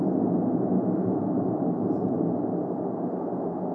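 ATR 72-500 twin turboprop's Pratt & Whitney PW127 engines and propellers running in a steady drone as it rolls along the runway, easing off slightly near the end.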